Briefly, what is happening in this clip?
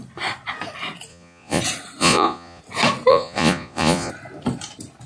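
Metal forks and spoons clinking and scraping against plates as momos are picked up, heard as irregular short clicks.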